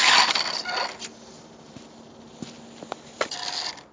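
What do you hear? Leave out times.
Small RC truck's electric motor and drivetrain gears whirring in many short bursts as the throttle is worked on and off.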